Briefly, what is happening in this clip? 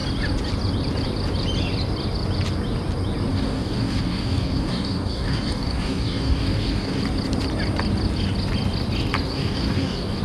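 Outdoor ambience: a steady high-pitched insect drone and birds chirping.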